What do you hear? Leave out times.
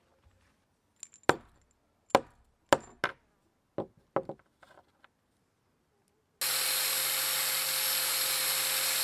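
A few sharp hammer blows on metal.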